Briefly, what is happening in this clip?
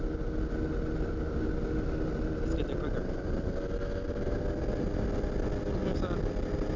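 The Rotax 912 engine and pusher propeller of a P&M Quik flexwing microlight drone steadily in cruise, mixed with heavy wind rush on an open-cockpit microphone.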